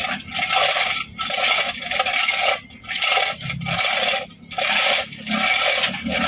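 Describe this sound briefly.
Hand-chain hoist (chain block) being pulled while lifting an engine.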